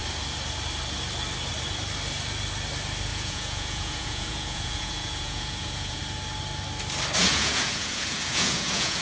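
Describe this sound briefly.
Plate ice machine running.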